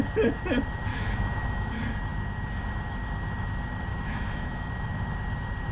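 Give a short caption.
Stationary diesel passenger train idling at a platform with its door open.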